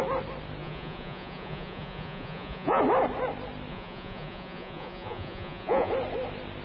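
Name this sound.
dog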